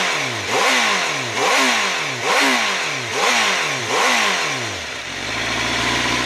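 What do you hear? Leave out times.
Honda CBR1000RR-R SP's inline-four revved in neutral through an Akrapovič exhaust.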